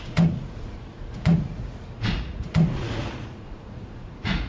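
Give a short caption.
Cotton binding ties being pulled off dyed kasuri (ikat) yarn one after another.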